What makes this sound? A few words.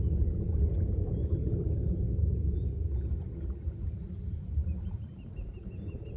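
boat motor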